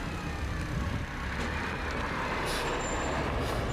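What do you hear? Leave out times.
Peterbilt 320 garbage truck, running on CNG, with a McNeilus ZR automated side-loader: its engine and hydraulics rev up and down in long rising and falling whines as the arm picks up carts and the truck drives up close. A few sharp knocks come through the running.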